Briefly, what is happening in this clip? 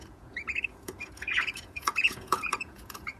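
Small parrot nestlings calling in a nest box: rapid runs of short, raspy chirps, typical of chicks begging to be fed, repeated throughout with brief pauses.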